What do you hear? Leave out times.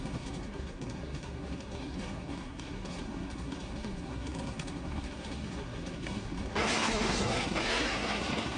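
Steady rumbling and clattering of a heavy vehicle running along.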